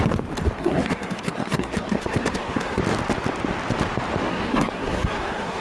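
Heavy rain pouring down, with many sharp taps of drops striking close to the microphone that thin out near the end.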